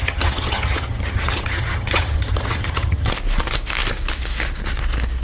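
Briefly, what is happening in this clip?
Banknotes and a clear plastic zip pouch rustling and crinkling as cash is handled and put into the pouch, in many short crackles.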